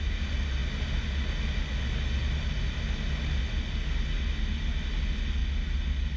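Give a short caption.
Light aircraft's 150 hp Lycoming engine and propeller running, with heavy wind rush over a camera on the wing strut, through the approach and landing of a Bellanca Decathlon.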